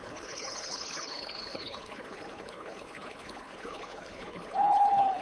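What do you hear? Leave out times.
Outdoor countryside ambience: a steady rushing hiss with a few scattered short calls.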